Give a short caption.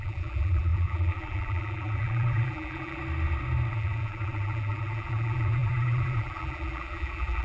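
Car driving across beach sand, heard from a camera mounted on its side: a steady low rumble of engine, tyres and wind buffeting the microphone.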